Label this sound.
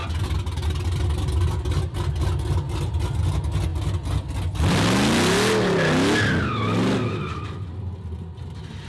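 truck engine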